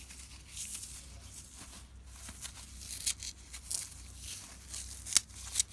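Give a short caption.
Dry, unsoaked floral foam chunks crushed between the fingers: a crisp crunching and crackling that comes in waves.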